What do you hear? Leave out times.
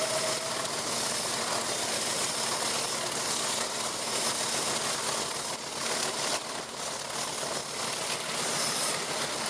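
English Electric Class 40 diesel locomotive pulling away under power.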